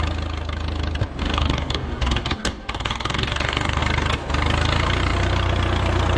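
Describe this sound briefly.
1937 Farmall F20's four-cylinder engine running as the tractor is driven, through a bare exhaust stack with no muffler.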